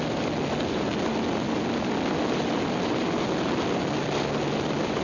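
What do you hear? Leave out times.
Sport motorcycle running at speed on a racetrack, its engine note buried under heavy wind rush on the onboard microphone, steady throughout.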